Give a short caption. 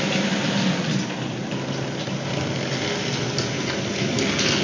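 H0-scale model trams running on the layout: a steady hum from their small electric motors and gears over rolling wheel noise, with a few light clicks.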